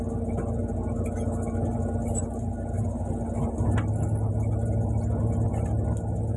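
Fishing boat's engine running with a steady drone; its low rumble grows louder about halfway through. A few light knocks are heard over it.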